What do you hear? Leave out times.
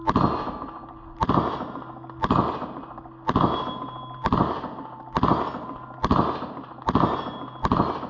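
Glock 19 9 mm pistol shots outdoors.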